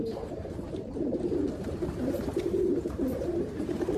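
Racing pigeons cooing: a soft, low, wavering coo that keeps on without a break.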